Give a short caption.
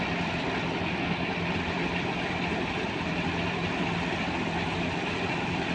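Tractor-powered wheat thresher running: the tractor's diesel engine under steady load driving the thresher's belts and pulleys, with a continuous mechanical hum and whir.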